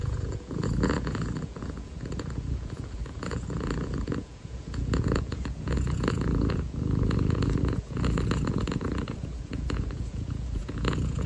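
Close-up purring of an American Curl cat being stroked on the head, a steady low rumble that swells and eases in waves about every second.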